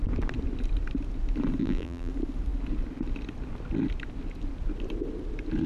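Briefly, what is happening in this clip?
Underwater sound picked up through a GoPro's waterproof housing.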